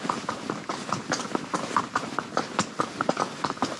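A horse's hooves clip-clopping on a gravel road, an uneven run of sharp strikes several times a second.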